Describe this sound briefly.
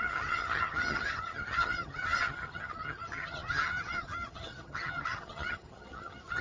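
A large flock of snow geese calling all at once, a dense, continuous chorus of overlapping honks.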